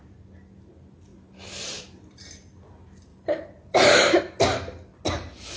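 A woman coughs four times in quick succession, starting about three seconds in, the second cough the loudest, with breathing before and after.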